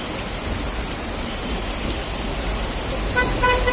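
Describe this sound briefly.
Heavy rain hissing steadily on a flooded street.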